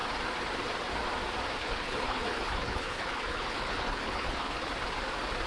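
Steady background hiss with no other sound: the recording's own noise floor, even throughout.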